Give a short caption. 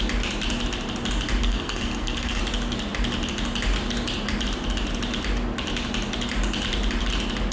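Continuous typing on a Think6.5 V3 custom mechanical keyboard with an aluminium plate and no foam inside the case: a steady, dense stream of keystroke clacks.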